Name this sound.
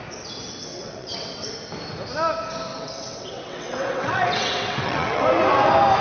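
basketball game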